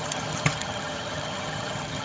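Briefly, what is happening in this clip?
Irregular taps and short bursts of rapid rattling clicks as a cat swats at a wand toy on a string, the toy knocking and clattering against the cat's paws and the chair.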